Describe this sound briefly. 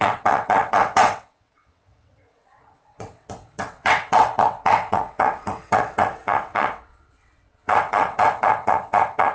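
Meat cleaver mincing raw pork on a round wooden chopping block for laab.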